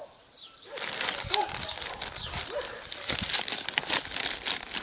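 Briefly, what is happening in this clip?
Thin plastic grow-bag film crinkling and rustling as it is handled.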